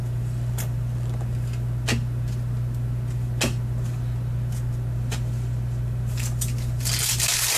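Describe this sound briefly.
Trading-card pack being handled: a few light ticks of cards and wrapper.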